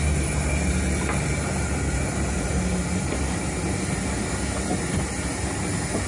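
Steady faint hiss with a few light clicks as an O gauge model train of coal wagons and a van rolls slowly over the track.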